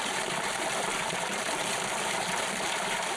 Creek, Bircza, Poland - (77 BI) Creek
Recording of a creek.
Recorded with Soundman OKM on Sony PCM D100